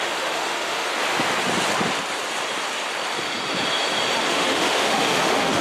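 Small sea waves breaking and washing up a stony beach, swelling to a louder wash near the end, with some wind on the microphone.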